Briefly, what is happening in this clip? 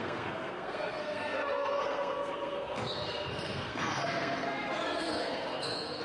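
Futsal being played on an indoor court: the ball being kicked and thudding, shoes squeaking on the hall floor, and players calling out, all echoing in a large sports hall.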